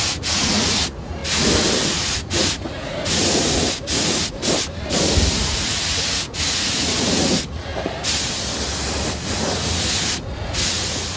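Compressed-air paint spray gun hissing as it sprays paint onto a tractor fender. The spray comes in repeated bursts of about half a second to a second and a half, with short gaps as the trigger is pulled and released.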